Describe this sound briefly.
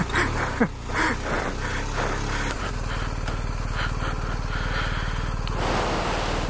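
BMW R 1250 GS's boxer-twin engine running steadily as the bike rides a rough dirt track, with frequent small knocks over the steady low rumble.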